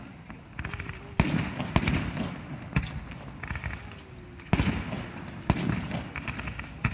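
Fireworks display: about six sharp bangs of bursting shells spread through, with bursts of rapid crackling in between.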